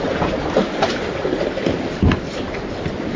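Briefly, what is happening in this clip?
Seawater washing and sloshing among concrete breakwater tetrapods.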